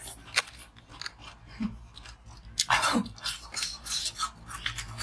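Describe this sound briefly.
Close-up biting and chewing of a frozen ice treat: a run of crisp, irregular crunches.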